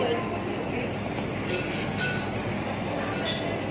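Busy covered-market ambience: a steady wash of many indistinct voices and bustle. There are a few brief sharp clicks about two seconds in.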